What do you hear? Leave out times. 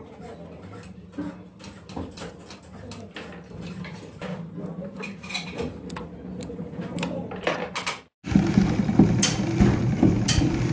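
Metal parts of a sewing machine head clicking and clinking as they are handled and fitted by hand, a string of light taps.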